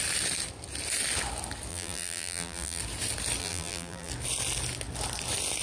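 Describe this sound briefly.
Footsteps crunching through a thick layer of dry fallen leaves, one crackling step after another at walking pace.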